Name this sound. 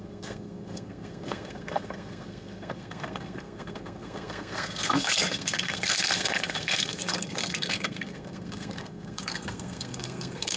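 jangling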